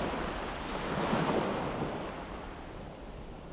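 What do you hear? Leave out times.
Small sea waves breaking and washing up a sandy beach.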